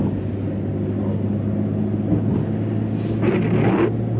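Motor vehicle engine running with a steady low drone, joined about three and a half seconds in by a brief rush of noise lasting about half a second.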